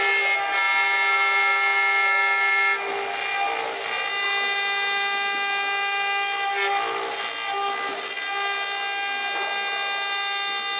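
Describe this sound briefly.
The 1.5 kW spindle of a JCUT 1212A CNC router whines at a steady high pitch while its bit carves letters into a board. A rougher rasp of cutting rises over the whine now and then as the bit moves through the material.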